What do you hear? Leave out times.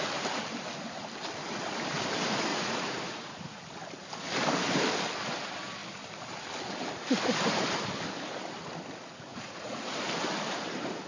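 Small waves lapping and washing up on a sandy shore.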